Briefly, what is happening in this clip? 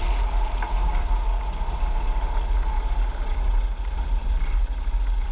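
Diamond DA40 light aircraft's piston engine and propeller running steadily at low taxi power.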